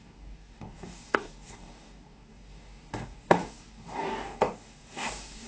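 A shrink-wrapped cardboard phone box being handled: several sharp taps and knocks against it and the table, with short rubbing and crinkling of the plastic wrap as a knife is set to the cellophane.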